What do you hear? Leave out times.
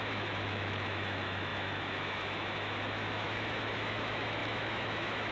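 Electric motor and propeller of a Hobbyzone Super Cub RC plane whining steadily in flight, heard from a camera on the plane under loud wind rush.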